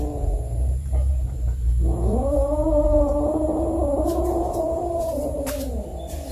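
Domestic cat yowling a long, low, drawn-out warning growl over a shared plate of raw fish: one wail trailing off about a second in, then a longer one that rises about two seconds in and holds before fading near the end. It is the threat call of a cat guarding food from the other cats.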